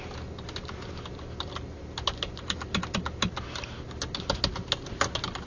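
Typing on a computer keyboard: a faint, quick, irregular run of key clicks, starting about a second in.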